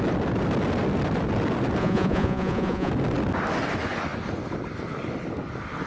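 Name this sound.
wind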